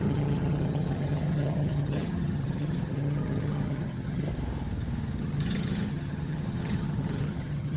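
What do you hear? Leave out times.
Single-cylinder Honda Rubicon ATV engine running steadily as the quad drives along a wooded dirt trail, with a few brief swishes of brush against the machine.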